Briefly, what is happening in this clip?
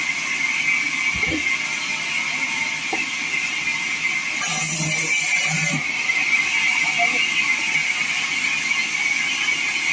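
Vertical bandsaw mill running with a steady high whine and hiss as a wooden slab is fed through the blade.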